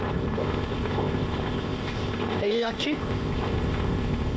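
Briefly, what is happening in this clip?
Motorcycle running steadily while being ridden, a low even engine and road-and-wind noise.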